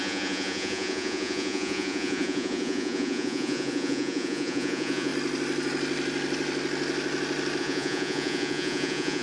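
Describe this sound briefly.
OMC 3.0 four-cylinder sterndrive engine running steadily at idle out of the water, cooled by a garden hose on the outdrive.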